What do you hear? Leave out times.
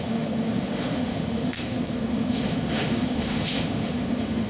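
Small metal clicks from a 1:3.5-scale miniature Mauser 98k rifle being handled.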